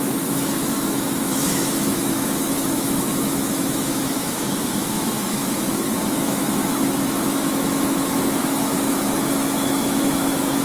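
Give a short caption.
Coating lamination machine running: a steady hum under a continuous hiss of motors and moving air and film, with no change in speed.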